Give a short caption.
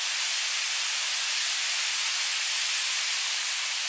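Waterfall cascading over rock ledges: a steady rushing of falling water.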